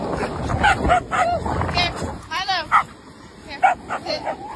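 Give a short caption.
Dogs at play giving a string of short yips and whines, some sliding up and down in pitch.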